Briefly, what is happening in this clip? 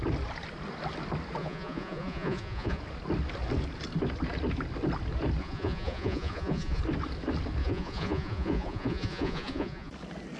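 Small kayak on the sea: water sloshing against the hull in a quick, even rhythm, with wind rumbling on the microphone.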